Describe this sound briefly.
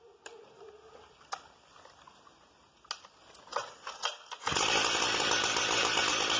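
Stihl MS 880 two-stroke chainsaw running with the throttle blipped over and over, the engine climbing and dropping in pitch in quick repeated revs.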